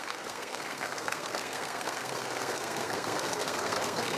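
A large crowd applauding, many hands clapping at once and swelling slightly in loudness.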